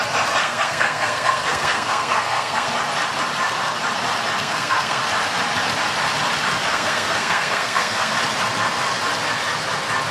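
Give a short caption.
Model railway trains running on the track: a steady electric motor whine with rapid clicking of wheels over rail joints.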